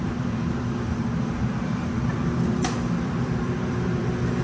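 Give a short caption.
Steady mechanical hum inside a TKE traction service elevator car, with several low held tones that fade in and out.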